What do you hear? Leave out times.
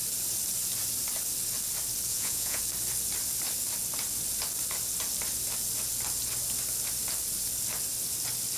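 Beef steak sizzling steadily on a hot iron teppanyaki griddle.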